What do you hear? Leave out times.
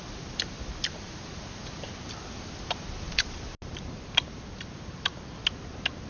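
A person chewing and eating chicken heart.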